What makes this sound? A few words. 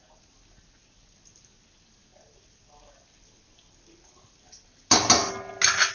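kitchenware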